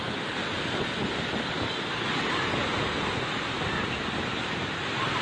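Fast-flowing muddy floodwater rushing past in a loud, steady wash.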